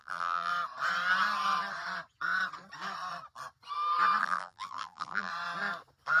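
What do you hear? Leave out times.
A flock of domestic geese honking and calling over one another while feeding.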